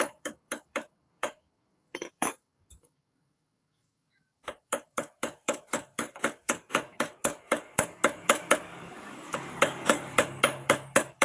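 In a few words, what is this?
ratchet wrench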